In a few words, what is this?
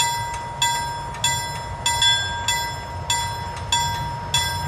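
crossing bell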